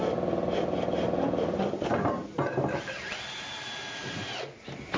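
Cordless drill working into pine frame timber, its motor spinning up, running steadily for about a second and a half and winding down past the middle. A sharp knock of wood comes just before it.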